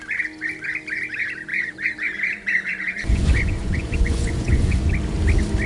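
A colony of European bee-eaters calling: a quick, continuous run of short rolling chirps, several a second. A low rumble joins about three seconds in.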